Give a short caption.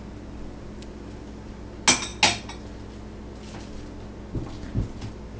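A knife and other utensils clinking and knocking against a plate and cutting board in a few scattered knocks.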